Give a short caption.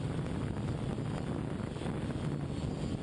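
DJI F550 hexacopter's electric motors and freshly balanced propellers buzzing steadily in flight, heard from the camera on its frame, with wind rushing over the microphone.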